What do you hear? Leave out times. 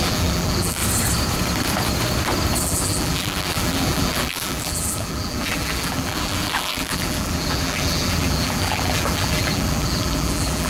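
Dog tearing and chewing dry sweet-corn husks: scattered crackles and crunches.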